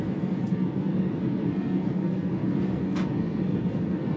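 Steady cabin drone inside an Airbus A321 on the ground before takeoff, a low hum under a noisy rush. There is a brief click about three seconds in.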